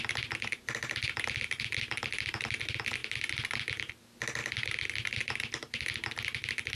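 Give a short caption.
Fast, continuous typing on a leaf-spring-mounted Alice-layout custom mechanical keyboard with an FR-4 plate, lubed vintage Cherry MX Black switch housings with Boba U4T stems, and GMK doubleshot keycaps. The keystrokes come as a dense stream, broken a few times by short pauses.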